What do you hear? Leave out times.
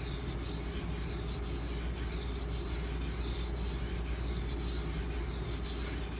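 Steel knife blade (154CM) being stroked back and forth on a Pride Abrasives 1000-grit water stone.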